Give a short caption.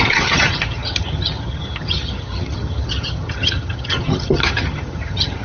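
Scattered light clicks and knocks of bowls and utensils being handled during food preparation, with a few sharper taps spread through.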